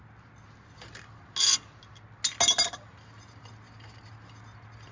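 Steel hand tools on the axle end: an adjustable wrench clinking and scraping on the bolt of a homemade axle bearing puller. A few light clinks about a second in, a loud short scrape-clank just after, and a quick cluster of clanks just before the three-second mark.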